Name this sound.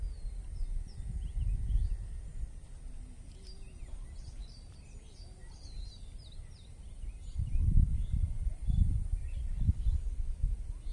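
birds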